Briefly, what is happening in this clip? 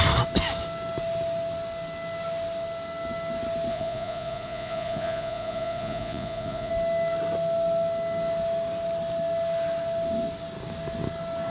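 High-speed CNC milling spindle running a 2 mm single-flute end mill as it ramps into a metal block, giving a steady, high-pitched whine at one pitch.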